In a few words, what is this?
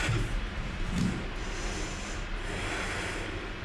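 breathing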